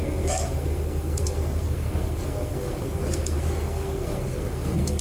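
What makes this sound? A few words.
computer mouse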